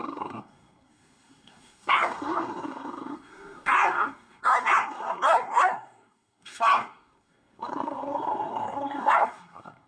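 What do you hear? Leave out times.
Pug puppy growling and barking in play, a long string of short growls and sharp yaps in quick succession with brief pauses between.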